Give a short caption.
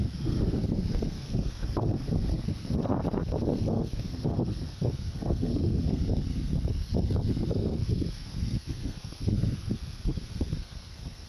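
Wind buffeting the microphone in gusts, with tree leaves rustling.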